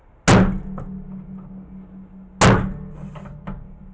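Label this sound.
circuit board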